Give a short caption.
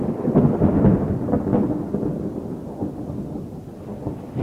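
Violent thunder.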